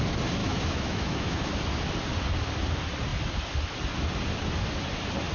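Steady rush of heavy thunderstorm rain and straight-line wind, with a low rumble easing off in the first moment.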